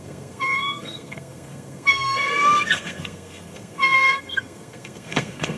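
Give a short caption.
Bald eagles calling to each other at the nest during a shift change.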